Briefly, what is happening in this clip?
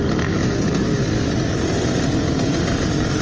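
Two-stroke Yamaha dirt bike engine running under the rider, its pitch rising and falling as the throttle is blipped, with other motocross bikes running close by.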